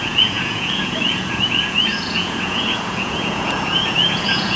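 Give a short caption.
A steady chorus of rapid, high-pitched chirping. Underneath it.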